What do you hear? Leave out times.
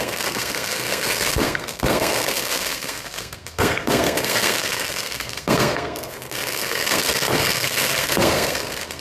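Consumer aerial fireworks firing in a regular sequence.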